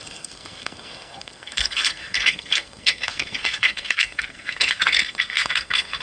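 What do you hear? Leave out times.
Agawa Canyon folding saw being folded up by hand.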